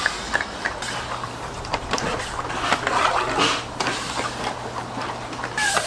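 Busy market background: scattered clicks and knocks over a noisy haze, with a steady low hum setting in about half a second in and a brief pitched call near the end.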